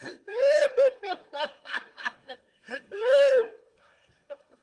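A person laughing loudly: two long high-pitched whoops with a run of short ha-ha bursts between them.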